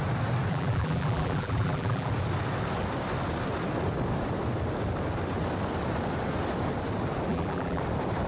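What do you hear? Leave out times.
Strong headwind blasting over the bow of a high-speed catamaran ferry at about 24 knots and buffeting the microphone, mixed with the ferry's engine noise and the wash of waves: a loud, steady rush with a low rumble beneath.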